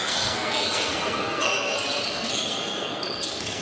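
Live sound of a basketball game in a gym: a ball bouncing on the court, short high sneaker squeaks several times, and indistinct voices.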